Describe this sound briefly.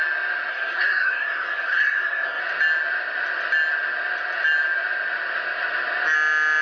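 MTH DCS sound system of an HO-scale Bi-Polar electric locomotive playing through its small onboard speaker.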